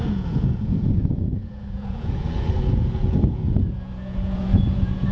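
Ferrari F8's twin-turbo V8 running at low revs with a steady low note as the car pulls away slowly.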